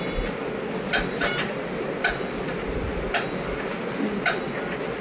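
Sharp, short clicks repeating at a steady pace, about one a second, over a faint steady hum.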